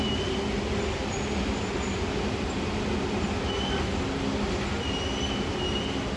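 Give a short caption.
Coal train's hopper cars rolling past in a steady rumble.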